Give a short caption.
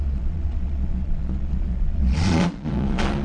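Ford truck's engine running at low speed as it creeps into a garage, with a few brief sharp noises over the steady rumble.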